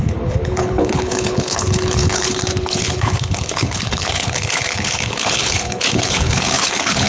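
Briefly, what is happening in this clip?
Clear plastic shrink-wrap being peeled and crumpled off a cardboard box, crinkling and crackling irregularly throughout.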